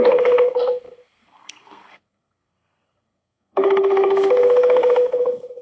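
Phone ringing on an outgoing call: a buzzy two-note ring, a lower note stepping up to a higher one, heard once ending about a second in and again about four seconds in, with a silent gap between.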